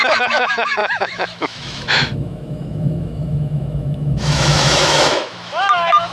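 Hot air balloon's propane burner firing: a brief hiss about two seconds in, a low roar for the next few seconds, and a louder hiss lasting about a second near the end.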